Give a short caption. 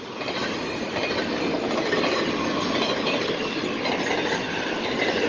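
Southbound Florida East Coast intermodal freight train passing close by at speed.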